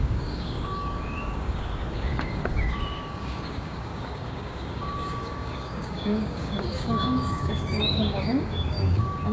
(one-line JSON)
{"title": "Hangelsberg, Deutschland - station ambience, train arrives", "date": "2015-04-11 18:55:00", "description": "regional train arrives at Hangelsberg station.\n(Sony PCM D50, OKM2)", "latitude": "52.40", "longitude": "13.92", "altitude": "45", "timezone": "Europe/Berlin"}